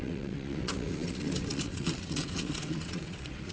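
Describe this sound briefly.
Loaded coal hopper cars of a CSX freight train rolling past, a steady low rumble.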